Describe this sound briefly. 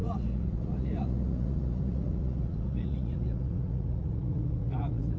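Truck engine running steadily with road noise, heard from inside the cab while driving at a constant pace.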